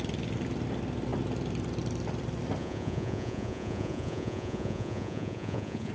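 Motorized fishing boat's engine running steadily under way, with wind and water noise; the sound cuts off abruptly near the end.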